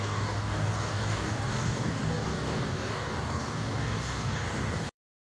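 Road traffic with a vehicle engine running close by: a steady low engine hum over a wash of traffic noise, cutting off suddenly about five seconds in.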